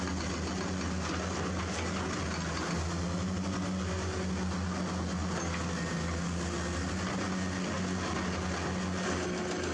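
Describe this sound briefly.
Caterpillar 336D excavator's diesel engine running steadily under load, with a few faint knocks as dirt and rock are dumped into a dump truck's steel bed.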